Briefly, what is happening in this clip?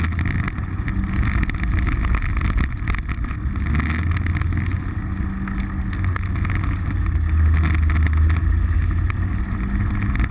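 Polaris RZR side-by-side's engine running under way.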